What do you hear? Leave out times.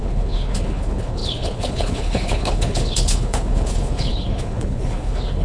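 Small birds chirping over and over, short quick falling chirps, over a steady low hum, with a few light clicks now and then.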